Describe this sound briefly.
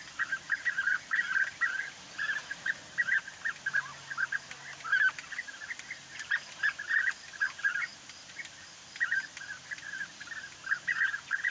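European bee-eaters calling.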